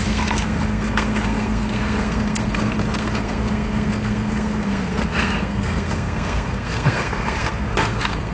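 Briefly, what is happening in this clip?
A person eating fast food.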